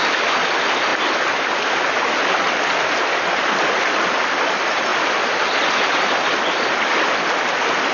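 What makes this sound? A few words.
stream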